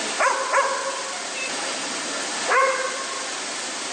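A dog barking three times: two quick barks close together near the start, then one more about two seconds later, over a steady background hiss.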